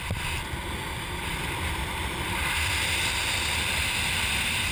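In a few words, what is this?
wind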